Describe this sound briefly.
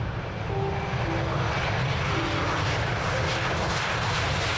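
Jet engines of an Airbus A320-family airliner at high power on its takeoff roll.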